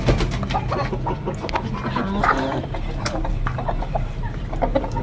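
A flock of Aseel chickens clucking quietly, with one short call about halfway through. Their beaks tap the concrete floor as they peck at scattered food scraps.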